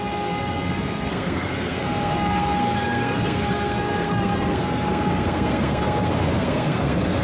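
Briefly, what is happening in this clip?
Paper slitting and spooling machine with a rotary die cutter running steadily, rollers turning as narrow paper strips wind onto spools.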